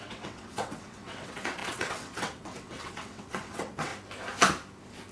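Cardboard book mailer being torn open and handled: a run of irregular rustles, scrapes and crackles, with one louder rip or snap about four and a half seconds in.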